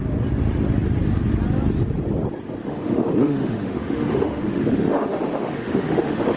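A car driving slowly past close by, towing a float trailer, with onlookers' voices chattering around it.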